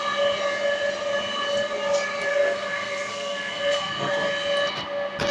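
Chakli/murukku extruding machine's electric motor running with a steady whine at one pitch with overtones. A single sharp click about five seconds in.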